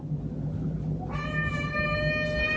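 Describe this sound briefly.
Golden British Shorthair cat meowing over and over.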